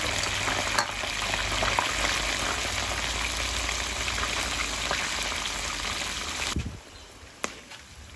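Cornflour-coated yellowtail bones and heads deep-frying in a wok of hot oil: a loud, dense sizzle as chopsticks stir the pieces. About six and a half seconds in it drops suddenly to a much quieter sizzle.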